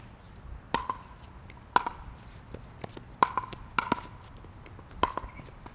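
Paddle strikes on a plastic pickleball during a rally: five sharp hits, each with a short high ring, spaced about a second apart.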